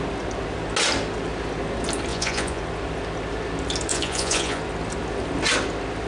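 Dye water dripping and splashing off wet yarn into a stainless steel pan as the skeins are lifted and turned, in a few short patters. A sharp tap on the pan about a second in is the loudest sound.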